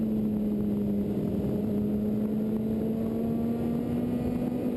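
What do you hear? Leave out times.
Car driving at highway speed: a steady engine drone over road and wind noise.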